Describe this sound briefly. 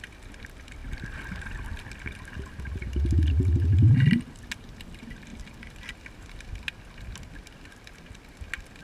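Underwater sound picked up through an action camera's waterproof housing while snorkeling: a muffled low water rumble with scattered small clicks.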